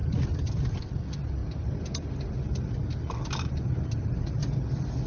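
Road and engine noise inside a moving car's cabin: a steady low rumble, with scattered light clicks and rattles.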